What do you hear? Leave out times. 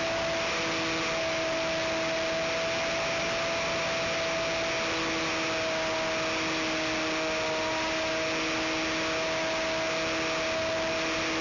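Electric motor and propeller of an Aerobird Extreme RC airplane, heard very loud from the camera riding on the plane: a steady whine holding one pitch over a constant hiss.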